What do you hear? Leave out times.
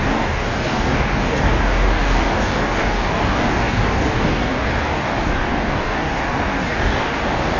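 Steady city road traffic.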